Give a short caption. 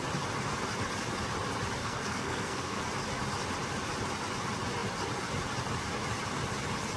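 Mountain stream rushing: a steady, unchanging wash of water noise.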